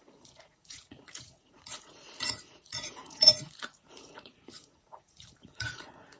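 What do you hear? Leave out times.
Close-up chewing of palabok rice noodles, with a metal fork clinking and scraping on a plate now and then.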